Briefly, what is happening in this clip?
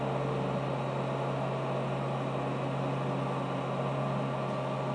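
Diesel railbus heard from inside the passenger cabin, its engine running with a steady low hum as the train slows to a stop and stands.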